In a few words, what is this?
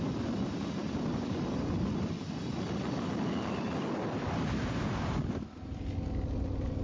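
car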